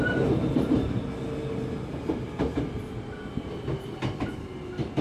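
Hankyu 5300 series electric commuter train heard from inside the car, slowing for a station stop: wheels click over rail joints, and the running noise fades while its hum sinks in pitch.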